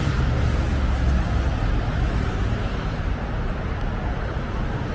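City street traffic noise: a steady low rumble of vehicle engines and tyres on the road.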